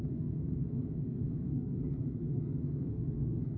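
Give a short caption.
Steady low rumble of airliner cabin noise in an Airbus A330-300 in descent: engine and airflow noise heard through the fuselage.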